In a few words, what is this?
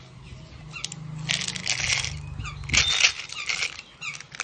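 candies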